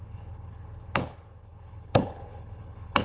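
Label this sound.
chopping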